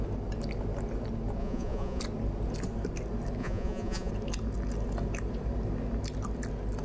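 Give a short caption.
Close-up eating sounds: wet chewing, biting and smacking as pieces of sauce-covered shellfish are eaten by hand, with many small sharp clicks throughout. A steady low hum runs underneath.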